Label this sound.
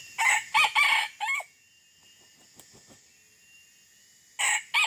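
junglefowl rooster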